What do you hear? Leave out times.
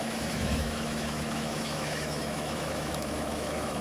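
A helicopter's rotor and turbine engine running close by.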